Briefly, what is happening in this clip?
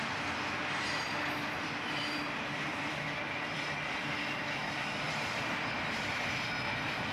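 Double-stack intermodal freight cars rolling past at speed, a steady rumble of steel wheels on the rails.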